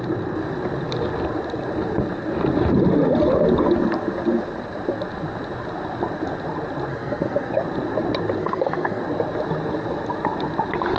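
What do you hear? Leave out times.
Underwater sound of scuba breathing through a regulator.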